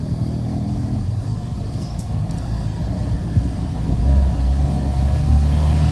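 Heavy dump truck's engine running at low speed as it creeps forward, a low steady rumble that grows louder as the truck comes closer.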